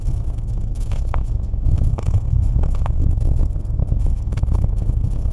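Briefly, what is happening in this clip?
Scania K410 double-decker bus driving slowly, heard from inside as a steady low rumble, with scattered sharp clicks and knocks.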